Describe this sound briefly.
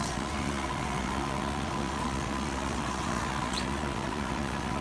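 JCB backhoe loader's diesel engine running steadily while the backhoe arm digs out soil and roots. There are a few faint knocks.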